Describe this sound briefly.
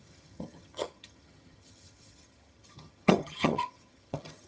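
Wooden boards shifted on a wooden workbench and an electric motor rotor set upright on them, giving a few scattered knocks and clinks.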